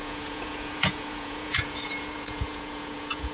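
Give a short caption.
Clicks of a computer mouse and keyboard.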